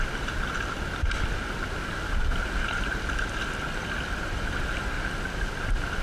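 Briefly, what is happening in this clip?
River water running over a shallow riffle, with low wind and handling thumps on the camera microphone and a steady high tone.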